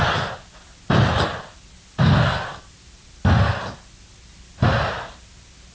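A man huffing heavy breaths or grunts straight into a handheld microphone, five in a row about a second apart, each with a low pop on the mic: comic panting, as if out of breath.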